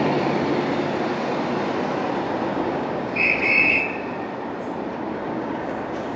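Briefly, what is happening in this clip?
Class 37 diesel locomotive's English Electric V12 engine idling steadily, loud and close.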